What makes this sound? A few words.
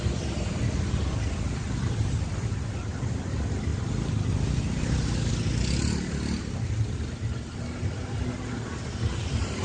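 vehicle horn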